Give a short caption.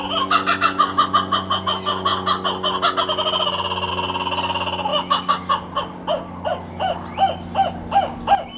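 Laughing kookaburra giving its laughing call.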